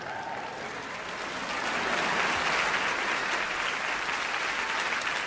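Theatre audience applauding, swelling over the first couple of seconds and then holding steady.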